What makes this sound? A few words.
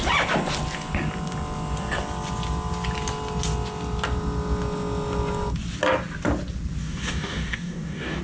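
blood pressure monitor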